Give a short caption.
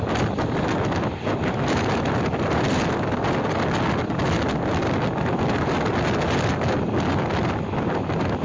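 Strong wind buffeting the microphone at the open door of a passenger coach running at speed. The coach's rolling noise on the rails sits underneath as a steady rush.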